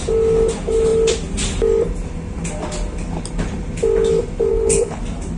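Telephone ringback tone, the ringing a caller hears while waiting for an answer: pairs of short low beeps repeating every few seconds. Light clicks and taps from hands handling small plastic parts sound between the beeps.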